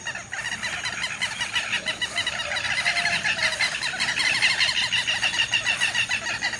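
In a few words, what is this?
bird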